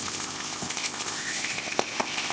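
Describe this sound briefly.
Food sizzling as it cooks, with many small crackling pops over a steady hiss.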